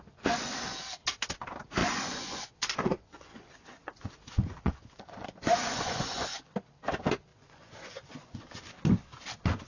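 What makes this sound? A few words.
cordless drill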